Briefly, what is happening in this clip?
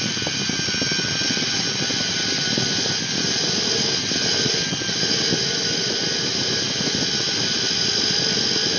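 An electric drill spinning a wire wheel brush, scrubbing rust off the rusty steel tang of an old screwdriver. A steady, loud motor whine and wire-bristle hiss that runs without a break.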